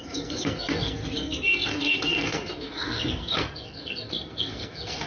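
Young chickens peeping over and over, a run of short, high, falling chirps, with a few sharp knocks in between.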